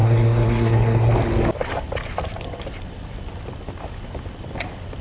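A steady low motor hum that cuts off suddenly a little under two seconds in, followed by quiet water sounds and small knocks and clicks from a kayak and its gear, with one sharp click near the end.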